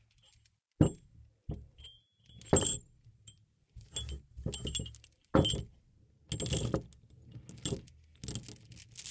20180427 Iron chain
metal, metallic, Foley, rattling, rattle, chain, prison, onesoundperday2018, iron